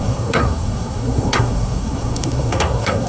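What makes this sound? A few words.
wood stove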